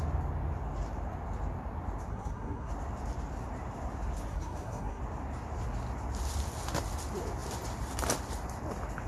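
Steady low rumble of wind on the microphone, with a few sharp crackles of twigs and dry leaf litter underfoot about six and a half to eight and a half seconds in.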